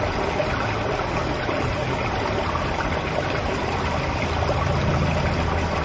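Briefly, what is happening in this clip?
Shallow forest stream flowing steadily with a soft trickle of water.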